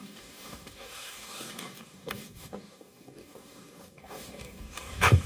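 Rod and conventional reel being worked against a hooked sturgeon: scattered clicks and rubbing from the reel and tackle, then a single loud thump about five seconds in.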